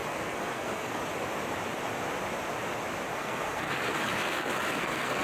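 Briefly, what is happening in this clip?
Steady rushing of a rocky river and its small cascades.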